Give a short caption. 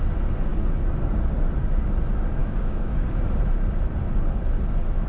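Steady low rumble of a car travelling along a highway, heard inside the cabin: tyre and running noise, even throughout with no sudden sounds.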